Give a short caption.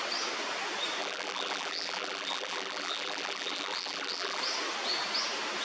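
Steady rush of river water, with many short, high chirps of small birds repeating throughout.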